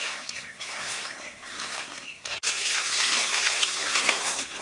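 Water splashing and trickling as hands wash whole climbing perch in a plastic tub of water.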